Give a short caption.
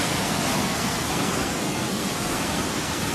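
Ocean surf breaking and washing up a sandy beach.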